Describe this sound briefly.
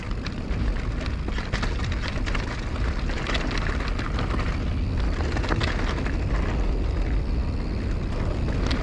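Wind noise buffeting an action camera's microphone as an enduro mountain bike rides along a narrow dirt ridge trail, with scattered clicks and rattles from the tyres and bike over the rough ground.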